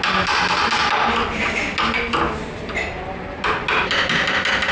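Hammer striking a wood chisel in a series of sharp, uneven blows, chopping out a recess in a wooden door edge to seat a night latch lock, with a short pause a little past halfway.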